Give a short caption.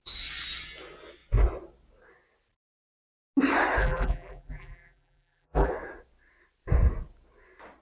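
A woman breathing hard after an intense set of leg exercises: several loud gasping breaths and sighs, with a few short thuds in between.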